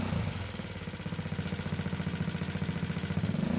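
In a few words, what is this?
scooter engine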